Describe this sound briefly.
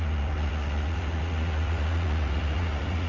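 12-valve Cummins inline-six diesel pulling under load in fifth gear, heard from inside the cab: a steady low drone with road noise. It is accelerating sluggishly, which the owner puts down to excessive play in the throttle pedal and cable keeping the engine from reaching full throttle.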